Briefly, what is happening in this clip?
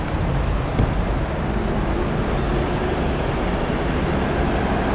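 Street traffic noise: a steady low rumble of vehicles.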